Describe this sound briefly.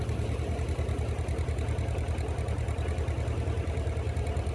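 Vintage John Deere two-cylinder tractor and the red pull-type combine it draws, engine and threshing machinery running steadily while cutting wheat.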